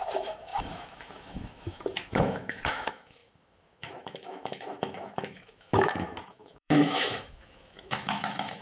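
Toothbrush scrubbing teeth, then hands rubbing foaming face cleanser into a lather and onto the face, in irregular rubbing and scratching bursts with a few sharp clicks. The sound drops out briefly about three seconds in.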